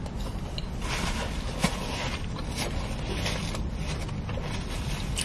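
Close chewing of fast food with the rustle and scrape of a small cardboard food box being handled, over a low steady hum.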